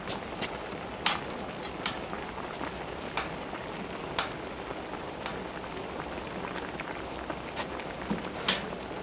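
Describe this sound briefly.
Pork and kimchi stew boiling in a wide cast-iron cauldron lid, a steady bubbling hiss with scattered sharp pops.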